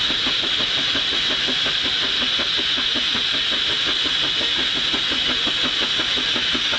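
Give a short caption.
Steam ploughing engine working hard, winding the balance plough in on its cable: fast, even exhaust beats under a loud, steady steam hiss.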